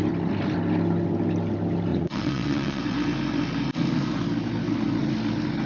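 Outboard motor of a small boat running steadily at cruising speed, a low hum, with abrupt breaks about two and three and a half seconds in.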